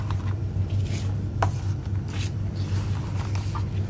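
Paper album packaging being handled by hand: soft rustling and sliding of a booklet and card over crumpled paper, with a sharp tap about one and a half seconds in. A low steady hum runs underneath.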